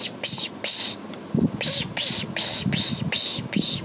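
A person whispering: a string of short hissy syllables with no voiced tone, with a couple of brief low bumps, the loudest near the end.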